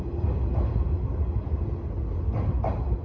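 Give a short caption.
JR 185 series electric train pulling out and running away along the track.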